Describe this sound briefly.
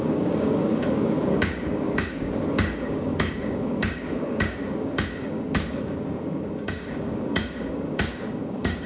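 Propane forge burners run with a steady rushing noise.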